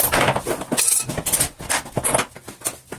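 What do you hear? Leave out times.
Irregular knocks, thuds and cracks of hand tools working on wooden battens as they are pried off a plank wall, with a few longer stretches of wood scraping and creaking.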